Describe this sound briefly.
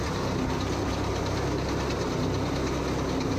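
Tractor engine running steadily while towing and driving a round baler that is picking up hay. A dense, even mechanical rattle lies over the engine's hum.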